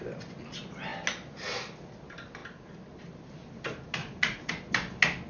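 Metal hand tool tapping and clicking on a Jeep's front brake parts: after a couple of scattered scrapes, a run of sharp, evenly spaced taps starts about four seconds in, roughly three a second, getting louder.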